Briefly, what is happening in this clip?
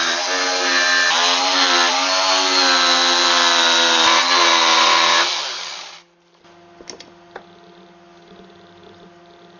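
Stanley jigsaw cutting a curve through plywood.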